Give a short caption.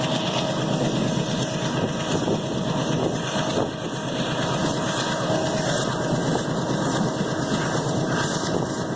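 Moving passenger train heard from an open coach window: a steady rush of wind and running noise.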